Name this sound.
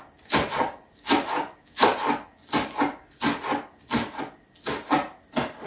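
knife chopping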